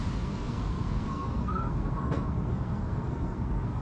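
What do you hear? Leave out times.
Wind buffeting the microphone, a steady low rumble.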